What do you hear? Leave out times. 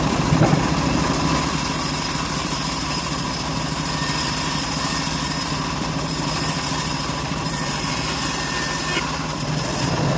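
Home-built band sawmill running steadily, its drive humming as the band blade rips through teak boards with a changing hiss.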